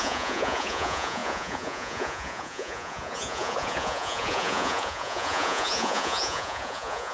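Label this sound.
waves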